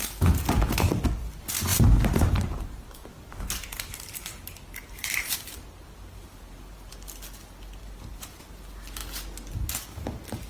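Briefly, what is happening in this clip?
Siamese cats pouncing on, batting and biting a wand toy on a rug: irregular scuffling and rustling with scattered knocks.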